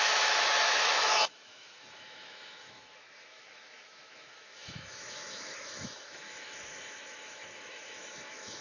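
T3 Micro AireBrush Duo hair dryer brush blowing with a steady noise that stops abruptly about a second in. A few seconds later it is blowing again, more quietly, on its heat setting three, with a couple of soft bumps as it is worked against the scalp.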